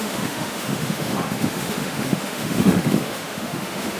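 Small fountain jets splashing into a shallow pool, a steady watery hiss, with wind rumbling on the microphone and swelling about three seconds in.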